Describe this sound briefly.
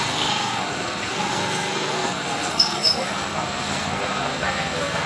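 People's voices in a waiting crowd.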